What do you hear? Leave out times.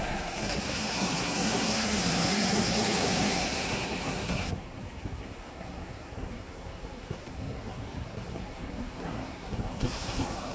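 Street traffic heard from a moving bicycle, with a city bus running close ahead and a steady low rumble of road and wind noise.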